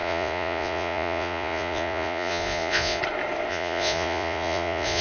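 Anycubic i3 Mega 3D printer running idle with a steady hum, plus a lower hum that starts and stops twice. Light clicks and handling noises come from PLA filament being fed by hand into its Bowden extruder.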